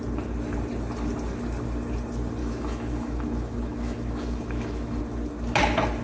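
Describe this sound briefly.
Metal ladle scooping thick prawn curry from a saucepan into a ceramic bowl: soft pouring and dripping of the curry, with small clinks of the ladle.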